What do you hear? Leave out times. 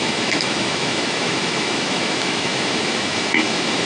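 Small clicks of jewellery pliers on thin wire as a wire loop is bent.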